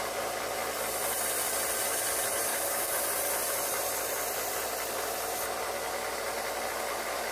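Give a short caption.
Electric shop power tool running steadily with a motor hum.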